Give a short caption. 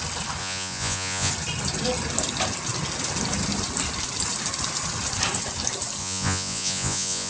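Flour-coated chicken drumsticks sizzling in shallow hot oil in a wok, a steady hiss with scattered crackles and pops. The sizzle starts as the first piece goes in and carries on as more pieces are added.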